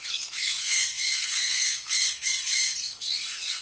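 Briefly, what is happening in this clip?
Conures squawking and screeching shrilly, many calls overlapping with hardly a break.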